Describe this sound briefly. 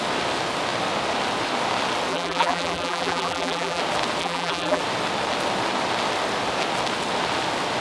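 Steady, even hiss-like background noise, with a few faint ticks.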